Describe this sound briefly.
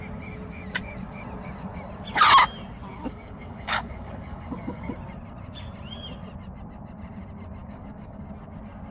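Chickens feeding in a flock.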